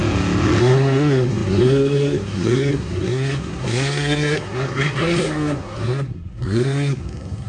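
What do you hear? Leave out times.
Mega truck engine revving hard in a mud pit, its pitch climbing and dropping again and again.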